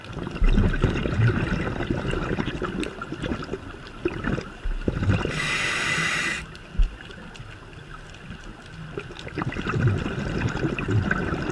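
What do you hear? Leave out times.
A scuba diver breathing through a regulator underwater.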